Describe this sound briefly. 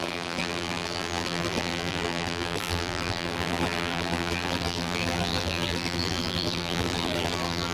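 Several small birds chirping and calling over steady outdoor background hiss.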